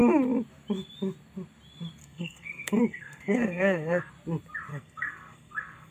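A woman's wordless, frightened cries with a trembling, wavering pitch, a few short cries in a row, as she recoils from a caterpillar on a plant.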